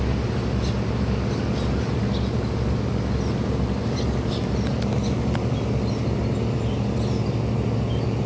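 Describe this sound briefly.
Ship's engine running steadily with a constant low drone, heard on deck with wash and wind noise, and a few short high bird chirps scattered through it.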